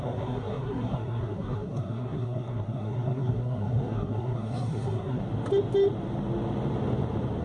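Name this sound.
car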